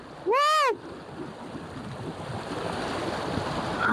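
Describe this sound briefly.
Shallow river rapids rushing steadily over rocks.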